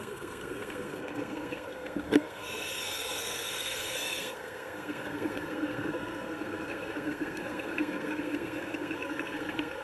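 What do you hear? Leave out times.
Scuba diver's exhaled air bubbling out of the regulator, heard underwater.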